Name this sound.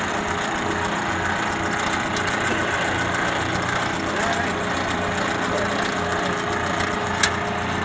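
pipe threader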